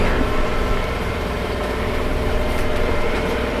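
Sailing yacht's engine running steadily under way, a low droning hum heard from inside the cabin.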